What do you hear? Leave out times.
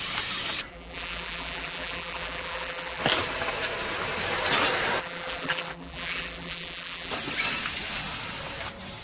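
Compressed air hissing out of a truck tyre's valve as the tyre is being deflated.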